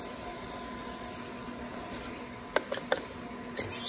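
Light handling sounds of a lubed Ferrea titanium valve being slid into its guide in an aluminium cylinder head: two small sharp clicks about a third of a second apart, then a brief patter of faint scrapes and clicks near the end. A steady background hum runs underneath.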